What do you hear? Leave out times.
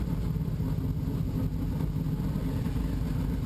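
Dirt modified race car's V8 engine running steadily at low revs, heard from inside the open cockpit.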